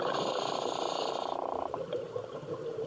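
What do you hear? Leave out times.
Scuba diver's regulator breathing underwater.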